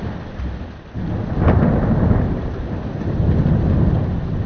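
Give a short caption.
A thunderclap from an overhead thunderstorm.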